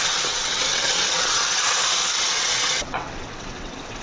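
Food sizzling in a hot frying pan as sauce is poured in; the sizzle cuts off abruptly about three seconds in, leaving quieter sounds with a couple of clicks.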